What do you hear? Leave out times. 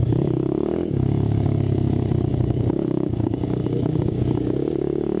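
Pit bike engine running under way, revving up and down as the throttle is worked.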